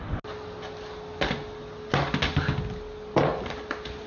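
Four sharp knocks spaced roughly a second apart, a laptop being handled and knocked against a wooden tabletop, over a faint steady hum.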